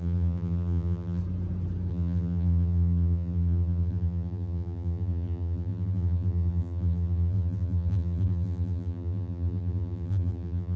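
Steady, loud drone of an airliner's engines and airflow heard inside the passenger cabin, with a strong low hum.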